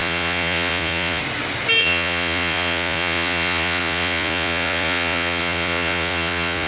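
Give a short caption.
Truck's diesel engine running steadily, heard from inside the cab.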